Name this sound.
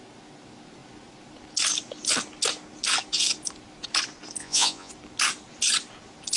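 clicks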